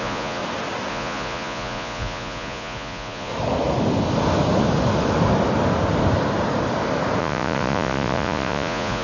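Ocean surf washing onto a shore, with a wave surging in louder about a third of the way through and then slowly ebbing.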